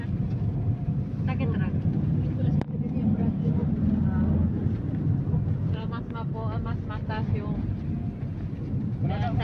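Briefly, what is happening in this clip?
Moving road vehicle: steady road noise with a heavy low rumble of wind buffeting, heard from a side window.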